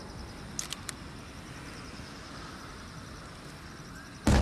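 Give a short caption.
Large aerial firework shells going off.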